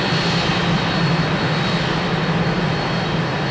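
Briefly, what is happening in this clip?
Boeing 747-400's jet engines running at taxi power as the aircraft rolls past.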